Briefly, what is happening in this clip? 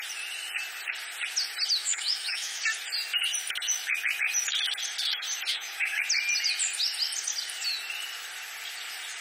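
Oriental reed warblers singing: fast runs of repeated chirping notes in phrases.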